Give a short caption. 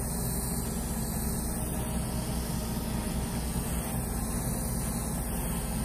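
Steady hum and hiss of airbrushing equipment, a spray booth extractor fan and airbrush compressor running, while gray lacquer is sprayed onto a plastic model hull.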